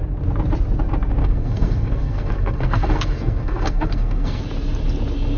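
Van engine running at low speed, with tyres rolling over a dirt track, heard from inside the cabin as a steady low rumble.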